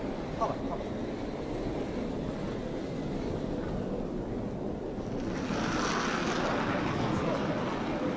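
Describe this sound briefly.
Curling stone running down the pebbled ice with a steady low rumble, while the players' brooms sweep in front of it in stretches and the players call out in faint shouts. A few short sharp sounds break through.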